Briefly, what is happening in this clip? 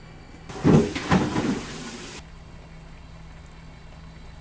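A kitchen knife chopping boiled greens on a wooden cutting board.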